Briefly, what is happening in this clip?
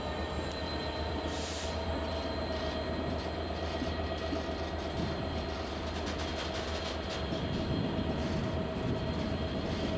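A slow-moving train of wagons and the new Merseyrail Class 777 unit being hauled past on depot tracks, rumbling and clicking over the rails.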